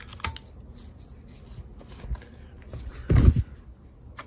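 A few sparse, light clicks as a laptop's DDR4 SO-DIMM memory stick is released from its spring retaining clips and pulled out of its slot, with one louder, low sound lasting about a quarter second just past three seconds in.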